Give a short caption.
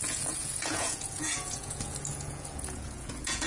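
Oil sizzling in a kadai around fried stuffed bitter gourds, with several sharp clicks and scrapes of a metal spatula lifting them out against the pan and a plastic bowl.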